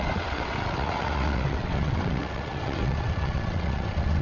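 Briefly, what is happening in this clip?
Kubota M95S tractor's diesel engine running steadily at idle, with a thin steady whine over the low rumble.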